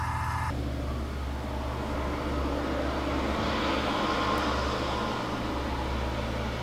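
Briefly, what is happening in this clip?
Short workshop sounds separated by cuts.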